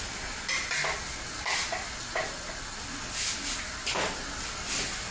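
Kitchen cookware and utensils clinking and knocking: about five short, sharp clinks spaced irregularly, as pots, a spoon and a knife are handled.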